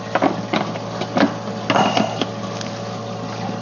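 Black plastic access panel being pushed into place on the underside of a dishwasher: about five sharp plastic clicks and knocks in the first two and a half seconds, over a low steady hum.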